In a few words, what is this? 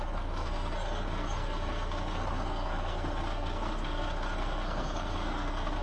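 bulldozer engine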